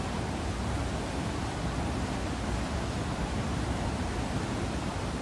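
The Spiti River rushing in spate over rapids: a steady, unbroken noise of white water.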